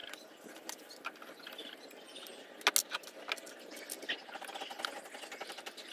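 Small clicks, taps and scrapes of gloved hands handling a welding electrode holder and working on it with a screwdriver, with a pair of sharper clicks about three seconds in.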